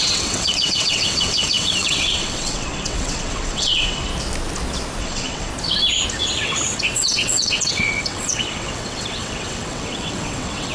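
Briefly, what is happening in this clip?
Small songbirds singing faintly in short, repeated high phrases, one of them a trill, over a quiet outdoor background.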